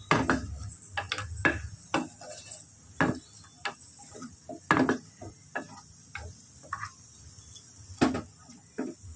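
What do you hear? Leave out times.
A metal ladle clinks and scrapes against the aluminium pressure-cooker pot as thick mutton curry is stirred.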